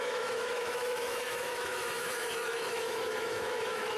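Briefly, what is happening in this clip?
A field of 600cc micro sprint cars racing on a dirt oval, their high-revving motorcycle engines blending into one steady, loud drone whose pitch wavers slightly.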